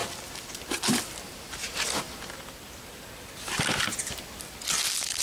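A few scattered soft knocks and clicks from handling, the firmest about three and a half seconds in, as a bucket of wood chips and a pile of dry grass clippings are set down beside a planter. A dry rustling follows near the end.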